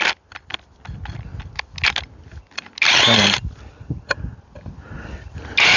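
Cordless drill run in three short bursts, each under a second, the middle one spinning down as it stops, with a series of small clicks and knocks in between.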